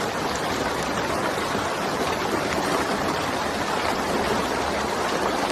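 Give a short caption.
Steady rain falling, a dense, even hiss with no single drops or gusts standing out.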